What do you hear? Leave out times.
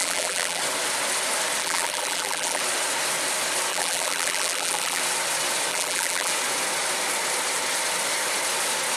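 Kubota DC108X rice combine harvester cutting and threshing standing rice. Its 3800 cc Kubota diesel runs under load beneath a steady mechanical clatter from the harvesting gear.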